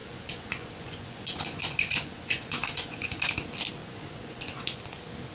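Snake rake being worked in and out of a four-pin padlock's keyway under medium tension from a tension wrench, giving a run of faint, irregular metallic clicks as the pins are raked, thickest in the middle.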